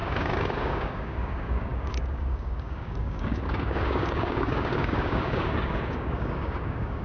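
A massed fireworks barrage: continuous low rumble and crackle from many shells going off together, with a few sharper cracks standing out.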